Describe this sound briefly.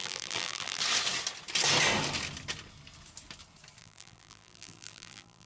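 Rummaging in a backpack and setting camp cookware down on a table: rustling and scattered clicks and clinks.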